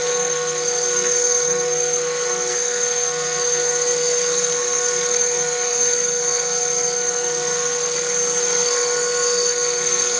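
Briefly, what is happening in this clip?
500-size radio-controlled helicopter with a scale Huey body, its motor and rotors running in a steady whine while it hovers.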